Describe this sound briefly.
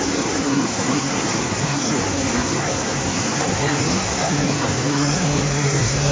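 Grain destoner plant running, with its bucket elevator and blower: a steady mechanical hum and hiss at a constant level.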